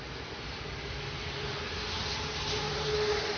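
A vehicle passing on a wet road: tyre hiss and engine hum swell to a peak about three seconds in, then ease off.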